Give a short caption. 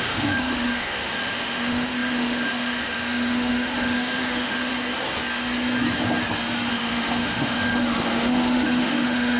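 Vacuum cleaner running steadily, a loud whooshing noise with a low hum and a high whine held at one pitch.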